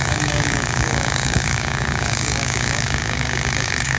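Utility truck engine idling steadily, a continuous low hum.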